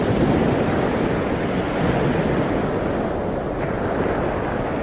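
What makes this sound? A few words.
ocean surf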